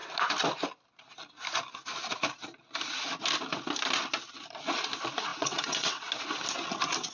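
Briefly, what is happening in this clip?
Cardboard box of a 1:87 scale model bus being opened and its plastic insert slid out: scraping, rubbing and rustling of cardboard and plastic with scattered clicks.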